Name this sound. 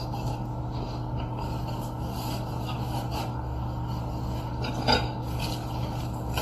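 dishes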